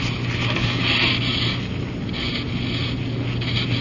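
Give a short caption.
Irregular rustling and rubbing of a bunched-up nitrile glove wiped over a carbon-fibre wing surface, smoothing wet epoxy on a freshly laid patch.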